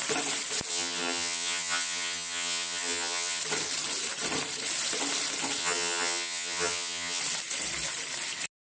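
Mustard seeds, cumin, crushed garlic and curry leaves sizzling steadily in hot oil in a nonstick frying pan, with scattered sharp clicks and the scrape of a ladle stirring them: the tempering (tadka) stage of a curry. The sound cuts off abruptly just before the end.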